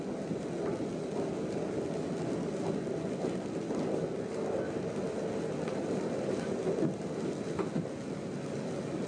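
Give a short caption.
A train running at speed, heard from inside the driver's cab: a steady rolling rumble and hum, with heavy rain on the cab.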